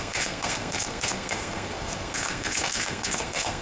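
A tarot deck being shuffled by hand: faint, irregular soft clicks and slaps of the cards against one another, a few a second, with a short lull about halfway through.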